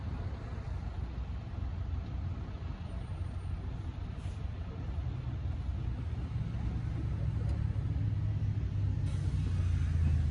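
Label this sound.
rumble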